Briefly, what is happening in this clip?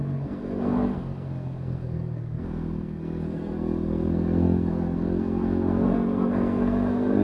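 Yamaha WR250R's 250 cc single-cylinder four-stroke engine running under way.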